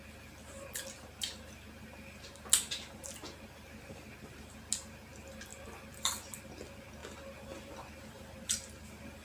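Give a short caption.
Close-up chewing of crunchy, sour unripe green mango: scattered short wet crunches and mouth clicks, a dozen or so, irregularly spaced, over a faint steady hum.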